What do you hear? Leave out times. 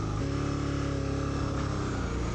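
Honda Transalp 650's V-twin engine running steadily under throttle.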